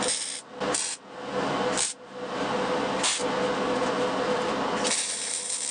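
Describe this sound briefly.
Steel being worked, in a string of short cuts. First come scraping and grinding noises broken by brief gaps.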